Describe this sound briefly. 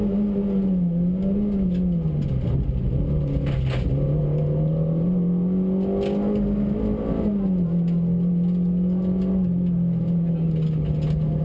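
Peugeot 205 Rallye's four-cylinder engine running hard, heard from inside the cabin at racing speed.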